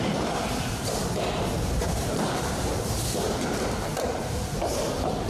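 Repeated thuds of aikido practitioners falling and rolling onto foam mats during breakfalls, in a large hall.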